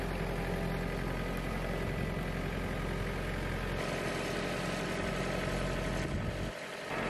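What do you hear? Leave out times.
Case IH Farmall 35B compact tractor's engine running steadily while the front-end loader works. The engine note shifts several times as the loader's hydraulics are used to nudge and clamp a wooden railway sleeper.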